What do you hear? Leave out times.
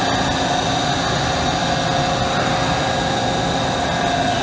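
Steady drone of running shop machinery, a CNC machining center's pumps and motors under power, with several steady whining tones over a broad hum.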